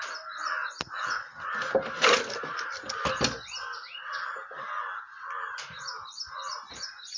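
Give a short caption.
Crows cawing continuously while small birds chirp in quick repeated phrases.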